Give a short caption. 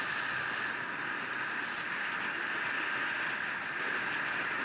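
Wind rushing over an action camera's microphone as it travels down a ski slope, mixed with the scrape of skis on snow.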